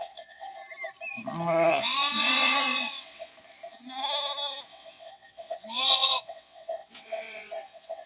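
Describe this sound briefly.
A flock of sheep bleating several times.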